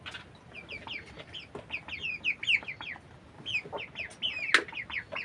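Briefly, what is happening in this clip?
A flock of broiler chickens calling: quick runs of short, high peeps mixed with clucks.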